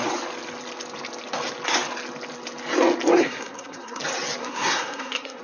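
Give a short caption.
Metal ladle stirring thick, simmering minced beef in an aluminium pot: repeated bursts of wet scraping and sloshing, with clinks of the ladle against the pot, over a steady hum from the induction cooktop.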